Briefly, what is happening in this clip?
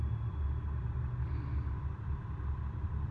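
Steady low rumble of city street traffic: cars, pickup trucks and a bus driving past.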